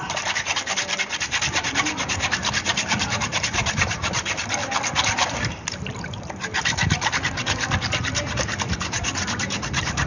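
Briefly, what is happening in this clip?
Fine sandpaper rubbed quickly back and forth by hand over a wet etched brass plate, sanding the blue paint off the raised image to polish the metal bright. The strokes are rapid and even.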